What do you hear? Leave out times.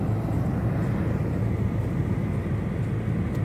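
Steady loud road noise of a car travelling at highway speed, heard from inside the cabin: a deep, even rumble of tyres and wind.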